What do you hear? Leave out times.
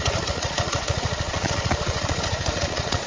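A 1970s chopper motorcycle's engine running, with a rapid, even firing pulse and a strong low rumble.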